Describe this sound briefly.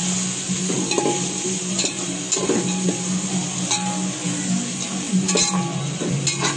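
Sliced onions and green chillies frying in hot oil with whole spices, sizzling steadily, while a spoon stirs them with scattered scraping clicks against the pot.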